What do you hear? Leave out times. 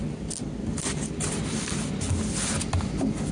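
Soft ticks and paper rustling as a script sticker is pressed onto a planner page and hands smooth the open pages flat.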